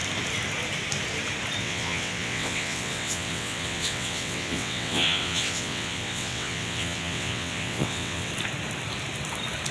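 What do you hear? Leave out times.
Steady rain: an even hiss with scattered sharp drip ticks.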